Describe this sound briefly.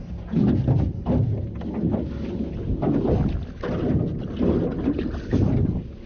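Wind buffeting the microphone and small waves slapping an aluminium jon boat's hull, with scattered knocks and clicks from fishing gear and hands moving about the boat.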